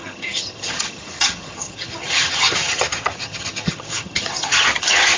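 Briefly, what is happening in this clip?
Dry soft pastel being rubbed into paper with a small pad.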